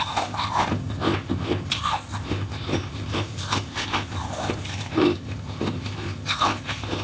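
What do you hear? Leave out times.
Hard ice cubes being bitten from a clear plastic ice-cube tray and crunched between the teeth: a dense, irregular run of sharp cracks and crunches, over a steady low hum.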